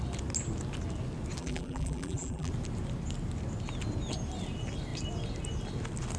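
Kittens eating dry kibble from a plate: a stream of small, sharp crunching clicks, with short high chirps in the background.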